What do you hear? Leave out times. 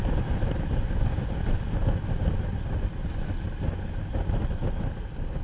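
A motorcycle running on the move.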